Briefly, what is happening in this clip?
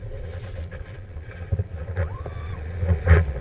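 Rushing air buffeting the camera's microphone as a tandem paraglider glides in to land, a low rumble that swells and fades in uneven gusts.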